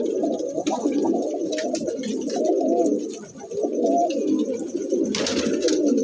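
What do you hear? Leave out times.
A flock of domestic pigeons cooing continuously, many overlapping coos.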